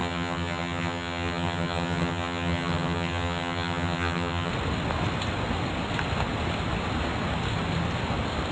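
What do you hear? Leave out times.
Steady, even hiss of background noise, with a few faint clicks.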